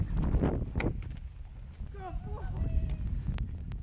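Storm wind buffeting the camera microphone in a heavy low rumble, with the hiss of a snowboard gliding over snow being pulled by dogs. About halfway through a voice calls out in the distance, and two sharp clicks come near the end.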